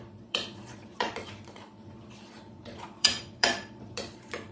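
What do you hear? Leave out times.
Spoon clinking and scraping against a glass mixing bowl as a yogurt dip is stirred.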